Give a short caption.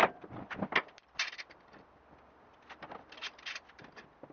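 Steel bar clamps being slid into place and tightened across a wooden frame.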